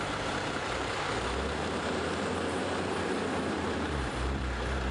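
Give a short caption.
Fire apparatus engines idling steadily.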